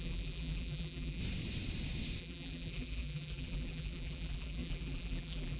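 Steady high-pitched drone of summer insects, with low wind rumble on the microphone. A few soft rustles come near the end.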